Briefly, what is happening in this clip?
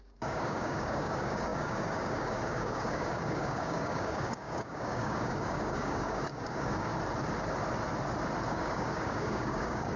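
Scattered sharp clicks and light rustles as the barbs are stripped by hand from a feather shaft to make a quill.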